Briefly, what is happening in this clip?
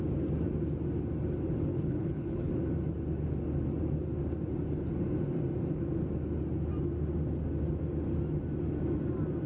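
Steady low drone of a Boeing 737's jet engines and rushing airflow, heard inside the passenger cabin during the climb after take-off.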